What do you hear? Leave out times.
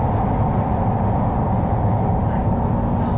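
Singapore MRT train running through a tunnel, heard from inside the carriage: a loud, steady rumble of wheels on rail and running gear with a faint constant hum.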